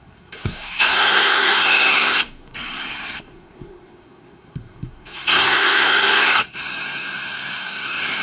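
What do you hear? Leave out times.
Green Ryobi cordless drill driving screws into the nose of a Ryobi P263 impact driver during reassembly.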